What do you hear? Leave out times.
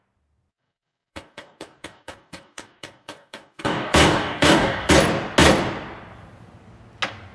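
Copper-faced mallet striking a steel drift to drive a part of an Atlas Copco MD dryer gearbox down into its housing by hand.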